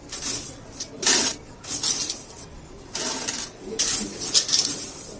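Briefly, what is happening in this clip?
Small gravel chips pouring in a dozen or so short batches onto the bottom of an empty glass aquarium, the stones clattering and rattling against the glass and against each other.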